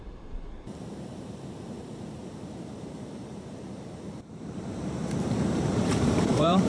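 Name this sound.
water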